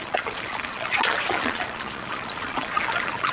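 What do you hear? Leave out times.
Lake water lapping and trickling, an even watery hiss with small irregular splashes and clicks.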